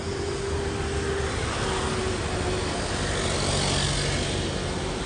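Motor-vehicle noise that swells to its loudest about three and a half seconds in and then eases off, over a steady hum.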